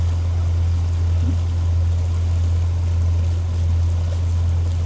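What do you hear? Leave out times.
Kent 28 motor cruiser under way at steady cruising speed: the engine runs as a constant low drone, with water rushing and splashing along the hull.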